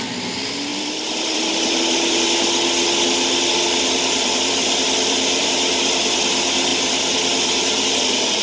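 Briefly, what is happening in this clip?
Table saw running and ripping a board lengthwise, the motor loaded by the cut and drawing about 20 amps.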